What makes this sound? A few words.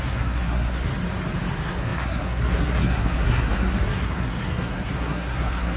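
truck engine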